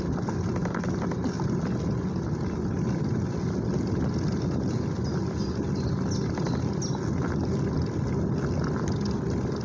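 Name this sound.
wind noise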